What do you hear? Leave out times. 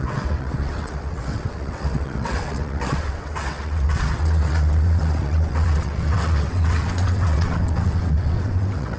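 Footsteps and rustling of plastic tarp underfoot as someone walks slowly, with a few sharp clicks.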